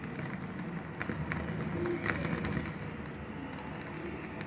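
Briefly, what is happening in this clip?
Goat's leg being singed in a gas stove burner's flame: a steady burner hiss with faint crackling, and scattered sharp clicks.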